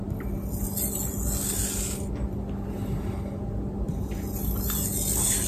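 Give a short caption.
Miyabi Mizu SG2 kiritsuki blade drawn across a wet Japanese water stone.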